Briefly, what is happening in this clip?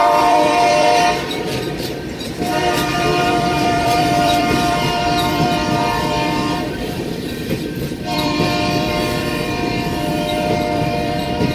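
Union Pacific locomotive air horn sounding a multi-note chord in a series of long blasts.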